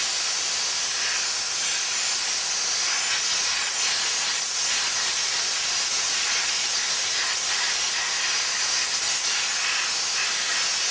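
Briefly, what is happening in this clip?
Weidner dry steam cleaner's lance blowing a continuous jet of steam against a forklift's wheel and tyre.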